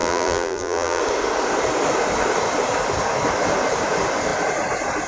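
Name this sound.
hair dryer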